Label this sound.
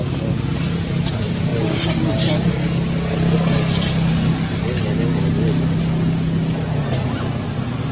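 hum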